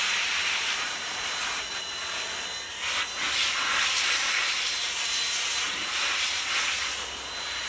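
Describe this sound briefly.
Electric DataVac-type air duster blowing water and brake cleaner off freshly washed PC components to dry them: a steady rush of air with a constant high motor whine, dipping briefly a few times as the nozzle moves.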